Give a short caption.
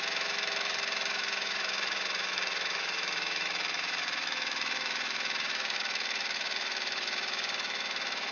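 Wilesco D18 toy steam engine running at speed: a fast, steady mechanical chatter that slowly grows quieter.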